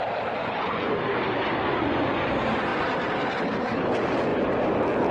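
Loud, steady jet noise from six Boeing F/A-18 Hornets flying past low in formation and moving away.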